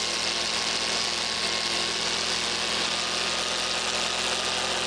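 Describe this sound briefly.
Brush cutter engine running at a steady throttle while its spinning nylon trimmer line is held against a rock, with a sound of the engine under heavy load as the line strikes the stone and wears away.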